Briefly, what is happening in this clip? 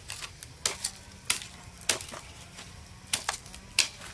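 Short machete chopping and trimming a green wooden branch against a wooden stump.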